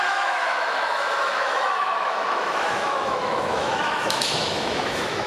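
Pro wrestling in the ring: bodies and strikes landing with thuds and slaps, the sharpest about four seconds in, over a crowd shouting and calling out.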